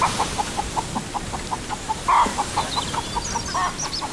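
Chickens clucking in a quick, even run of short calls, about five a second, with two louder calls at the start and about two seconds in. Faint high chirps of small birds come in near the end.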